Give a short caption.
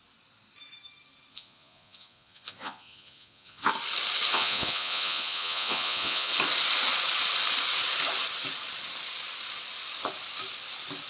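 A spatula scrapes and taps against a wok in scattered clicks while sliced shallots and garlic fry with a faint sizzle.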